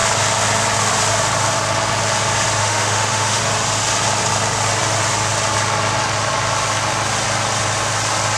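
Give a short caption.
Bizon Z056 Super combine harvester running, its six-cylinder diesel engine and threshing machinery heard up close from on top of the machine.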